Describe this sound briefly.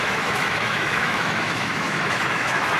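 Container wagons of a long freight train rolling past, steel wheels running on the rails with a clickety-clack. The noise stays steady throughout.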